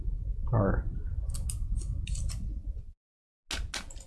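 A few short, sharp clicks and scrapes from handling at a desk, with a brief murmured voice about a second in. The sound cuts out completely for about half a second near the end, an audio dropout.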